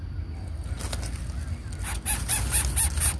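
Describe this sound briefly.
Greater coucal nestlings begging in the nest.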